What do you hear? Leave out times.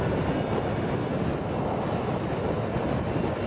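Riding rice transplanter's engine and planting mechanism running steadily: a dense mechanical rumble with fine clatter.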